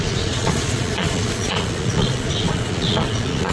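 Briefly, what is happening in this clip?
Long metal spatula stirring and scraping shredded cabbage and carrot in a large aluminium pot, with frequent sharp clinks of the spatula against the pot's side.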